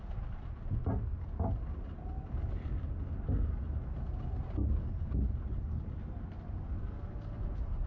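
Outdoor harbourside ambience: wind buffeting the microphone with a steady low rumble, broken by a few short, sharp knocks, the loudest pair about halfway through.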